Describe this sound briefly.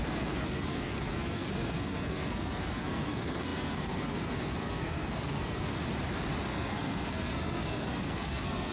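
Dettifoss, a large glacial waterfall, heard close from the canyon rim as a loud, steady rush of falling water and spray.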